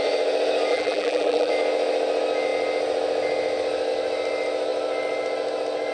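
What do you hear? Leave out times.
Wedico CAT 966G radio-controlled model wheel loader, its sound-module speaker playing a simulated diesel engine under a high whine.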